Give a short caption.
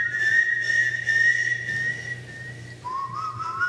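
A whistle climbing slowly upward note by note, in the manner of the rising whistle of El Silbón, the whistling ghost of Venezuelan legend.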